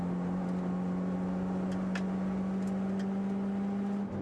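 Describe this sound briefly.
Renault Clio RS's 2.0-litre four-cylinder engine heard from inside the cabin, pulling hard on track.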